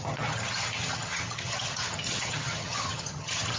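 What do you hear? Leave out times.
Raw chicken pieces being squeezed and turned by hand in a wet marinade in a plastic bowl: irregular wet squelches and small slaps, over a steady low hum.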